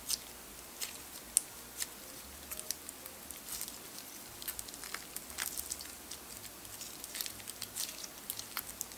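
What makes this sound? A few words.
slime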